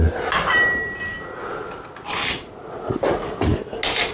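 Small steel parts and tools handled on a workbench: scattered clicks and clinks, one of which rings briefly with a thin high tone about a second in.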